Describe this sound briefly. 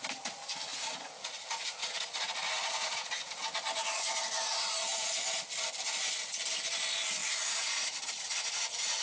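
A knife sawing and scraping along the edge of a glued foam boat hull, trimming off squeezed-out excess, with repeated squeaky strokes that fall in pitch.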